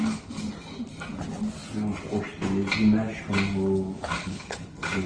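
Indistinct voices at a low level, with a few light knocks.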